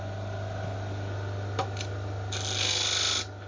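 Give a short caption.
Record Power DS300 disc sander running with a steady hum, with about a dozen short bursts of sanding noise as a resin-stabilised spalted beech pen blank is pressed against the spinning disc to grind off excess resin crystals.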